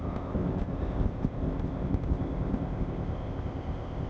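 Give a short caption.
Triumph Tiger 800 motorcycle riding at road speed: wind buffeting on the microphone over a steady low rumble, with the engine note slowly rising and falling as the throttle changes.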